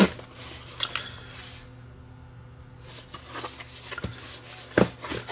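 A small cardboard product box being handled and turned over on a bench: a few light knocks and rustles of the card, over a steady low hum.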